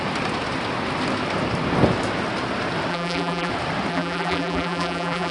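Heavy rain mixed with small hail falling on concrete paving: a steady hiss with faint fine ticks. A single dull knock about two seconds in.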